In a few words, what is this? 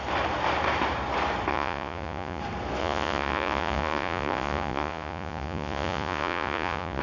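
wind and water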